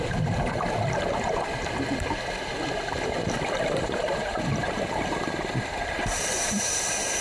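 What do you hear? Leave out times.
Scuba diver breathing through a regulator underwater.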